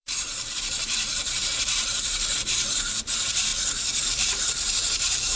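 A steady hiss, strongest in the high range, with a brief dip about three seconds in.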